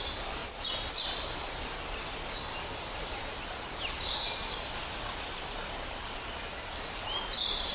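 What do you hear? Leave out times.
A small rocky stream running steadily.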